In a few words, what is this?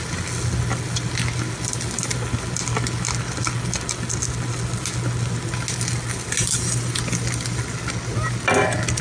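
spatula and pan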